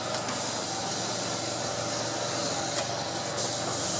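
Tram in motion, heard from its open upper deck: a steady rushing running noise with a faint steady whine, and a few sharp clicks, the loudest about three seconds in.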